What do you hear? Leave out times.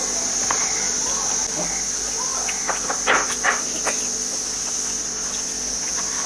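Chickens clucking in the background over a steady high insect drone.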